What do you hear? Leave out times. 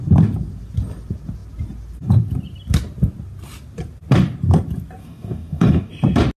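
Stunt scooter clattering and knocking on concrete and thumping onto a mattress during flip attempts.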